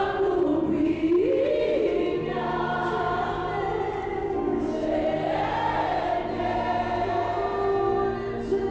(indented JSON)
{
  "title": "Park Lane, Harare, Zimbabwe - City Presbyterian Church Harare",
  "date": "2012-10-04 18:40:00",
  "description": "Its almost 7 and I’m rushing for my combi taxi on the other side of Harare Gardens… as I turn the corner into Park Lane, past the National Gallery, gospel sounds are filling the street. All windows and doors are open on the building opposite the hotel… I linger and listen… and I’m not the only one…",
  "latitude": "-17.83",
  "longitude": "31.05",
  "altitude": "1487",
  "timezone": "Africa/Harare"
}